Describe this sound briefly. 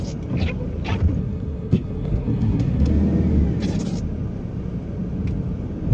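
Car engine running, heard from inside the cabin, with scattered clicks and knocks.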